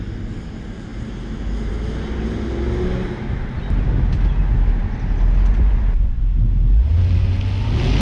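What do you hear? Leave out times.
2003 Jaguar XJR's supercharged V8 accelerating hard as the car drives away.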